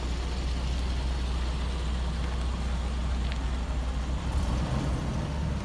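Range Rover SUV driving slowly past at close range: a steady low engine rumble with tyre noise on rough concrete.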